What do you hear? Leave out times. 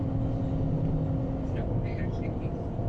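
A MAN NL313F CNG city bus heard from inside the cabin, with its E2876 natural-gas engine and ZF Ecolife automatic gearbox running.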